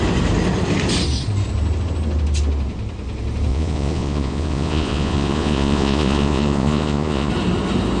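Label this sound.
garbage truck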